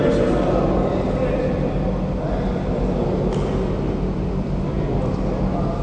Main railway station Zagreb
kolodvor, main hall, part of the EBU sound workshop